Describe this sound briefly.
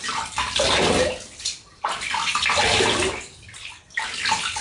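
Water splashing.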